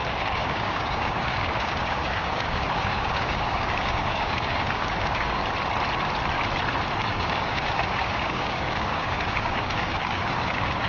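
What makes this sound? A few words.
duck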